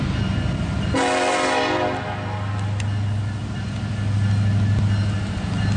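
EMD SD70ACe locomotives' two-stroke diesel engines running with a steady low drone as the coal train rolls slowly ahead. A brief hiss comes at the start. About a second in, a locomotive horn sounds for about a second, the warning for the grade crossing.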